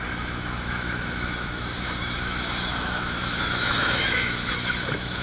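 Brushless electric motors of 1/8-scale RC cars whining as the cars race across sand. The whine grows louder about four seconds in as they pass close.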